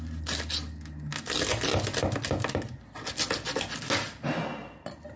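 Knife cutting through the crisp crackling skin of a roasted pork belly: a dense run of sharp crunches and crackles in the middle, then one last crunch near the end.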